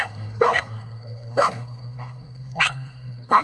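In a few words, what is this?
dog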